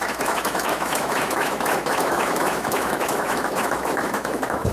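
Audience applauding: many hands clapping in a dense patter that dies away near the end.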